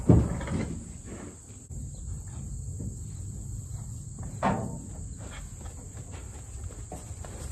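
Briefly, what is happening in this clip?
Dexter cattle stepping into a livestock trailer.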